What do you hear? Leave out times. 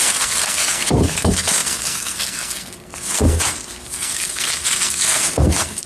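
Dry fallen leaves crunching and rustling under feet and paws, with scattered thumps.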